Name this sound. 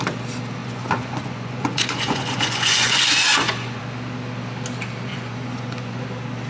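impact wrench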